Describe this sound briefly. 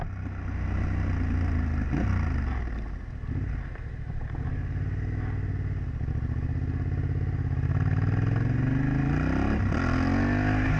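Yamaha Ténéré 700's parallel-twin engine running as the bike rides a gravel track, with wind and tyre noise over the engine note.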